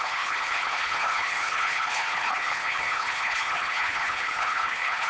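An engine running steadily at a constant speed, with a high, even whine. Two faint clicks come in the middle.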